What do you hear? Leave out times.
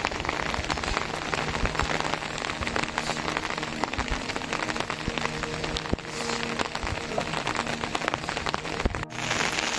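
Monsoon rain falling steadily, an even hiss that breaks off for an instant a few times.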